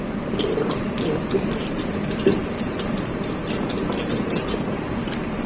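A pump spray bottle of antiseptic squirting onto a gauze pad: about ten short, quick spritzes over some four seconds, then stopping.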